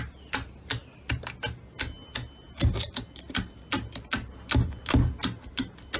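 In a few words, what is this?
slime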